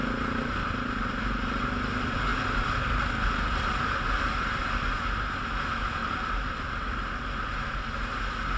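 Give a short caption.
Vehicle engine and road noise while driving.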